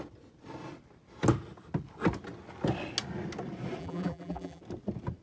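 Apple IIe computer's plastic case being slid back into place across a desk: a run of scrapes, knocks and clicks, the loudest knock about one and a half seconds in.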